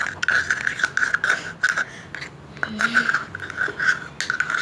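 A metal spoon scraping and clicking against a plastic bowl while stirring a runny slime mixture of glue, shampoo and blue food colouring. The stirring comes in two stretches, with a short pause about two seconds in.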